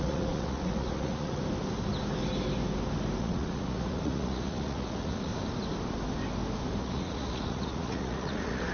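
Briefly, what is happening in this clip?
Steady outdoor background rumble with faint, short high chirps scattered through it.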